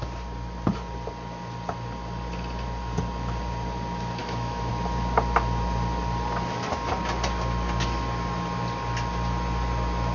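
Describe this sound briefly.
Scattered clicks and taps of a metal freezer cold plate being fitted and its machine screws started into neoprene blind fasteners, over a steady low machine hum with a faint high tone.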